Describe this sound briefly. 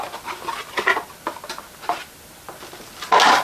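Packaging of a new GoPro camera being handled and opened by hand: irregular small clicks, rattles and rustles, with a few louder sharp knocks.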